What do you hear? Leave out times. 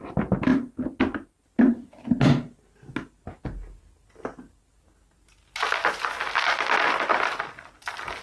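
Small beads, pebbles and shell bits rattling and pouring into a cardboard box.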